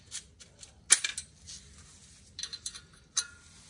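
Metal hand tools, such as sockets, clinking and clattering against each other a few times, with the sharpest clinks about a second in and again past three seconds.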